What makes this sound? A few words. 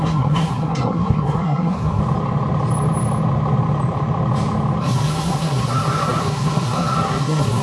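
bus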